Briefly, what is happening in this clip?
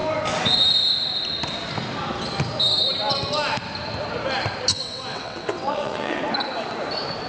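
Indoor basketball game on a hardwood court: a ball bouncing, sneakers squeaking and players calling out, all echoing in a large gym.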